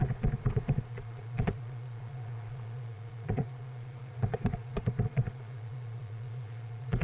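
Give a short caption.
Computer keyboard typing.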